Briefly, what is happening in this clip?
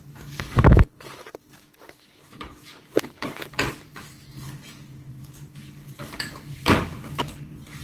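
Metal spoon scraping and clinking against a glass bowl while stirring a crumbly biscuit-and-cocoa mixture.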